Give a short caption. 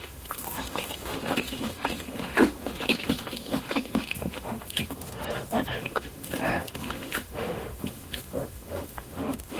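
Close-miked wet chewing, biting and mouth smacking of someone eating boiled potato and corn on the cob in curry sauce.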